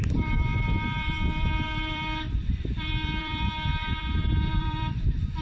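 A horn sounds three long steady blasts of about two seconds each, with short gaps between them, over a constant low rumble.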